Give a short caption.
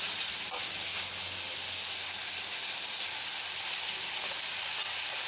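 Chopped bell peppers, onion and mushrooms sizzling in hot oil in a wok, with a steel spoon stirring and scraping against the pan.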